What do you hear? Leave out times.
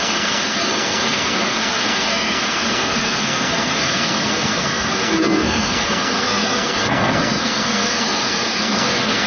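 Steady hiss of escaping steam from an LMS 'Black 5' steam locomotive.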